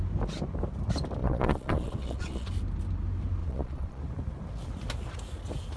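Boat engine running with a steady low rumble and wind on the microphone, over which water splashes several times as a hooked marlin thrashes at the surface beside the hull, the loudest splash about one and a half seconds in.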